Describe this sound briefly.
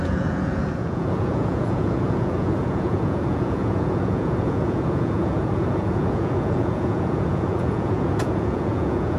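Steady in-flight cabin noise of a Boeing 757-200 airliner at cruise: an even deep rumble with hiss.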